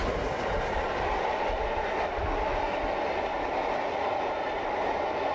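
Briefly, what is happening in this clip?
A train passing close by, its wheels running steadily on the rails.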